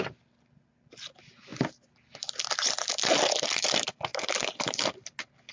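Trading cards being shuffled through by hand, card stock rustling and scraping against card stock. There are a few light ticks at first, then a dense rustle lasting about three seconds, then a few more ticks.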